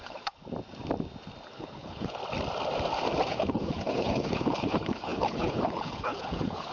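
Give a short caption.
River water splashing and lapping as a dog swims with a stick in its mouth, paddling toward the bank.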